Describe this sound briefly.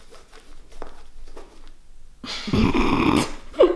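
Light crackling and rustling of the cardboard-and-plastic package holding the sofa cover as it is opened.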